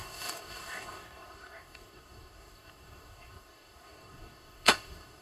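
A compound bow being shot: one sharp snap of the released string about four and a half seconds in.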